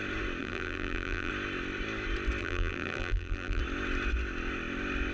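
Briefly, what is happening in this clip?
140 cc YX pit bike engine, a four-stroke single, running under load, its pitch rising and falling with the throttle. Frequent low thumps and rattles as the bike bounces over rough, rocky ground.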